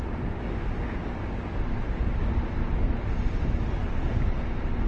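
Wind buffeting the microphone in a steady low rumble, with a train faintly audible beneath it as it pulls away down the station tracks.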